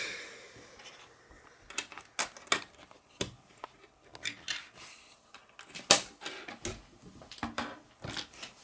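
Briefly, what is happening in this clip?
Plastic K'nex rods and connectors clicking as they are snapped together and handled against a wooden tabletop: irregular sharp clicks and taps.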